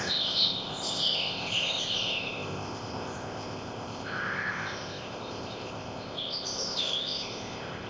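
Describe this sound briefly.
House martins twittering at the nest: short, high chirping calls come and go.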